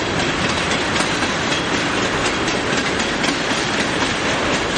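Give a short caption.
Freight train cars rolling past close by: steel wheels on rail, with a steady loud rumble and rapid clicking of wheels over rail joints.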